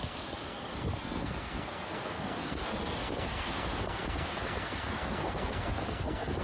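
The Severn tidal bore breaking and churning as it runs upriver, a steady noise of surf, with wind buffeting the microphone.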